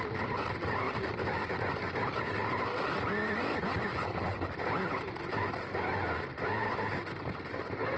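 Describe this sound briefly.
Onboard sound of a Serpent SDX4 4wd electric RC buggy racing: its brushless motor whines up and down with the throttle over steady drivetrain and tyre noise.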